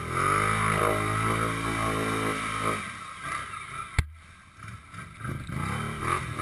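ATV engine running and revving over an off-road trail, easing off a little past halfway, with one sharp knock just before the midpoint of the quieter stretch, then revving up again near the end.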